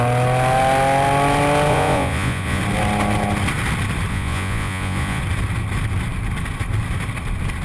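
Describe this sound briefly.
Exhaust of a 2006 Audi A6 3.2 Quattro's V6 with the mufflers removed (cats and resonators kept), heard through a waterproof camera housing while driving.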